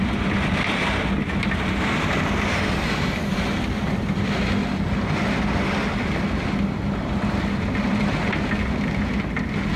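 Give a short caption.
Hurricane wind and heavy rain.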